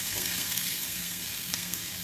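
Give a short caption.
Chopped onion frying in hot oil in a pan, a steady sizzle.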